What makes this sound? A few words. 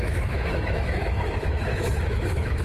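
freight train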